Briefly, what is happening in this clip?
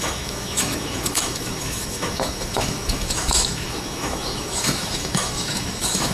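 Light clicks and taps of a thin wooden gear being handled and set down on its pin on a wooden board.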